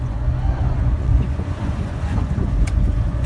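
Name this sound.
wind noise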